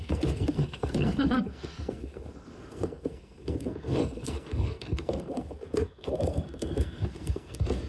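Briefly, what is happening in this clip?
Hands handling a clear plastic cereal container and PTFE tubing while filament is fed through: irregular taps, knocks and scrapes.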